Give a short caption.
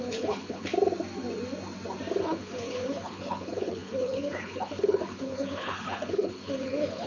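Domestic pigeons cooing over and over, one low coo after another with hardly a pause, with a few faint clicks. This is the display cooing (bekur) of caged pigeons at a newly introduced bird.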